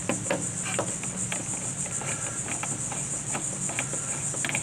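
Small clicks and ticks of a screwdriver tightening a wire into a screw terminal on a battery management board, with a few sharper clicks in the first second and fainter ones after. A steady high-pitched hiss and a low hum run underneath.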